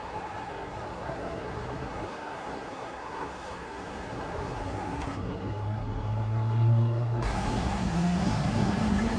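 Outdoor traffic noise with no speech. A low vehicle engine hum rises from about four and a half seconds in. After an abrupt change about seven and a half seconds in, an engine runs with a steady faint tone over it.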